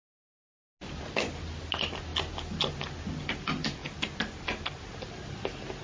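Silence for the first second, then a string of sharp, irregular clicks and taps of hands and long fingernails handling a plastic skincare tube, over a low steady hum.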